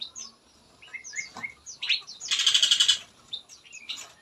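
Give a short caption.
Mixed songbirds of several species chirping and singing over one another without pause.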